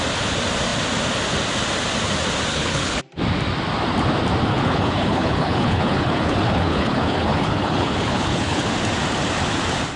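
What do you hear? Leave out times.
Whitewater cascades rushing over travertine steps, a loud, steady rush of falling water.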